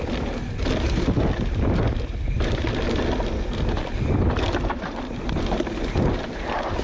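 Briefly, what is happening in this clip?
Pivot Switchblade mountain bike ridden fast down a dirt trail: a continuous rumble of tyres on dirt, broken by frequent knocks and rattles over bumps, with wind buffeting the microphone.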